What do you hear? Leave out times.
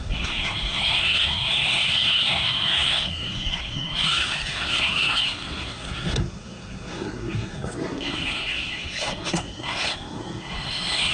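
Axial SCX24 1/24-scale RC crawler's small electric motor and gears whining in thin high tones that come and go as it is throttled, with frequent clicks and ticks from the tyres and chassis on rock.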